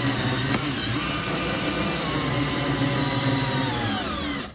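Cordless drill motor running steadily on low torque, winding fiber cutting line through the windshield's urethane bead. Its pitch sinks over the last second, and it stops sharply near the end.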